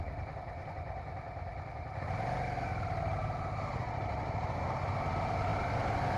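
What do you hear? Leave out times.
Motorcycle engines heard from a camera mounted low on one bike.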